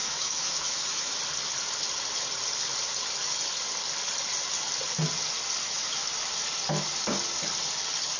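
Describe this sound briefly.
Pasta being drained.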